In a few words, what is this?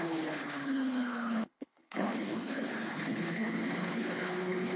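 juicer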